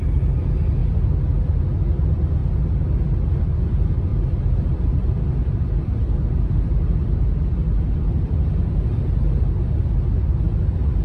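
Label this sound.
car road noise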